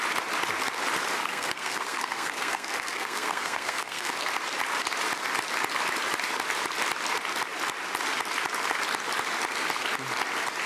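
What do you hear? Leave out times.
Audience applauding: dense clapping from a large crowd that holds steady without a break.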